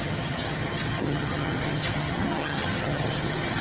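Steady background hiss and room noise from a played-back press-conference recording, with a few faint indistinct sounds in it.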